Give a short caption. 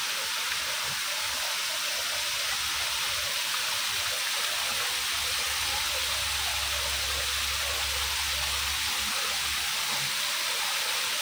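Water cascading over rocks in a landscaped rock-garden waterfall: a steady rush of splashing water.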